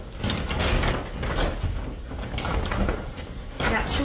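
Grocery bag rustling and crinkling as items are pulled out of it and handled, in irregular bursts.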